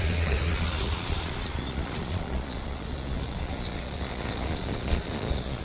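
Outdoor ambience: a steady low rumble, strongest in the first second, with a bird giving short high chirps about twice a second.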